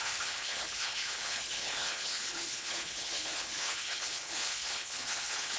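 Steam cleaner hissing steadily as its nozzle is worked along a mattress seam, heat-treating it against bed bugs.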